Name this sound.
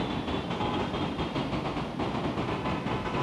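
room ambience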